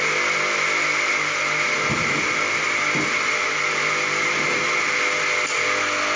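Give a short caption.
Craftsman 10-inch radial arm saw running and cutting wooden beams to length.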